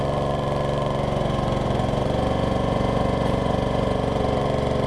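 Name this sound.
small engine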